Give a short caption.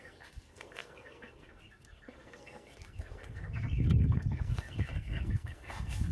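Young chickens peeping and chirping over and over as a small flock of chicks and ducks walks along.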